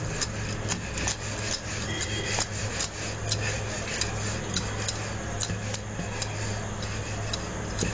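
Rhythmic clicking while a roti is rolled out with a wooden rolling pin on a wooden chakla board, about two to three sharp clicks a second as the pin goes back and forth.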